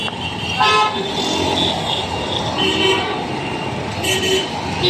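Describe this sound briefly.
Jammed street traffic: many vehicle horns honking again and again, short toots and longer blasts from different vehicles, over the steady running of motorcycle, scooter and car engines.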